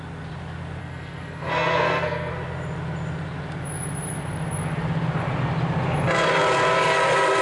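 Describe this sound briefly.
MARC commuter train's horn sounding for a grade crossing.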